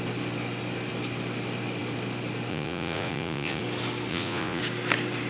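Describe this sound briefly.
Steady hum of a running reef aquarium's pumps, including a powerhead wavemaker, holding a low droning tone.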